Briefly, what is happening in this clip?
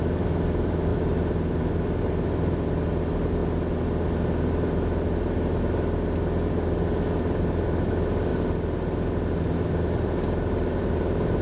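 Grumman Tiger's four-cylinder Lycoming O-360 engine and propeller, heard from inside the cockpit, droning steadily at constant power in flight.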